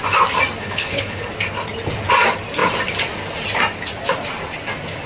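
Scattered light clicks and clinks of several people eating rice by hand from stainless steel plates, with sharper taps about two and a half and four seconds in.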